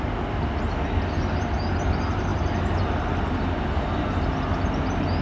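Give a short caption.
Class 60 diesel locomotive approaching slowly with a freight train, its eight-cylinder Mirrlees diesel engine giving a steady low hum that grows gradually louder as it nears.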